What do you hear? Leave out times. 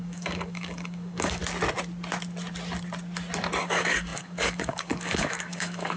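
Packaging being unwrapped by hand: irregular crinkling and rustling with sharper crackles, over a steady low hum.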